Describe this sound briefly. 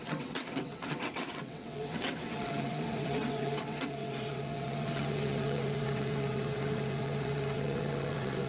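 JCB 3DX backhoe loader's diesel engine running steadily under hydraulic work.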